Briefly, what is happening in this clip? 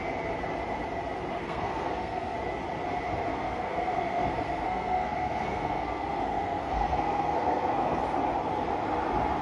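Inside an SMRT Kawasaki–CRRC Sifang C151B metro train in motion: a steady rumble of the wheels and running gear.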